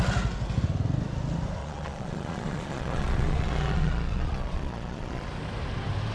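Engine of a small vehicle running as it drives slowly along a street, a low rumbling note with road noise.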